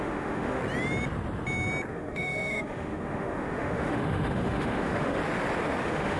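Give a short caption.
Wind rushing over the microphone in flight.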